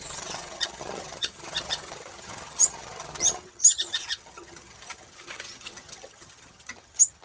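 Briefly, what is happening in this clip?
Small aviary finches calling: scattered short, high chirps and a few falling whistled notes, with wing flutters and sharp little clicks of birds landing and moving about the wooden nest boxes.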